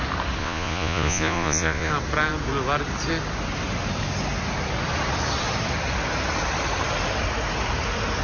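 City road traffic: cars driving past on a multi-lane boulevard, a steady rumble of engines and tyres on the road. Voices are heard briefly a second or two in.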